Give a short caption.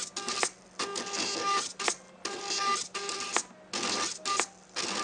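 Motors of a homemade belt-driven XY pen plotter whining in stop-start bursts as it draws digits, the pitch holding steady within each move.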